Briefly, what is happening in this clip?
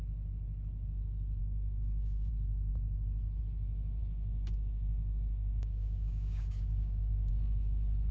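Semi-truck's diesel engine running, heard from inside the cab as a steady low rumble.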